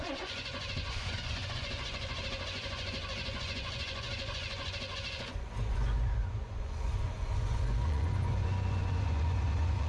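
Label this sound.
car engine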